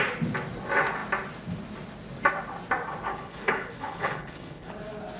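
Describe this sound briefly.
Cloth rustling and rubbing in a string of short bursts as a denim sashiko patchwork panel is pushed and smoothed into a quilted cotton placemat.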